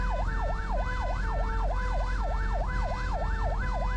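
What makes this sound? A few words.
siren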